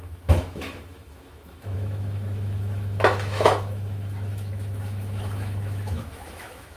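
Metal pots, woks and lids clanking as they are moved on a gas stove: one sharp clank about half a second in and two ringing metal clinks around the middle. A steady low hum sounds underneath through most of the middle, starting and stopping abruptly.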